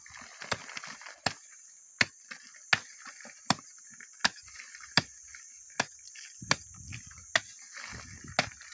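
A hand tool striking soft, crumbly rock in a steady rhythm, about one sharp strike every three quarters of a second. A low rumble joins in over the last few seconds.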